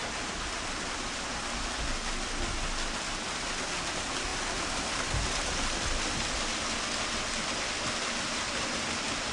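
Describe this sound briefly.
Steady rushing of a waterfall, a dense even hiss of falling water that grows gradually louder.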